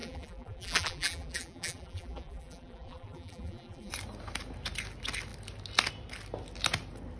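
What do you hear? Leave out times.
Scales being scraped off a large mrigal carp with a blade.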